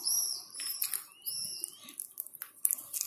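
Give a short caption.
Small bird chirping: a rapid string of short, arching high chirps.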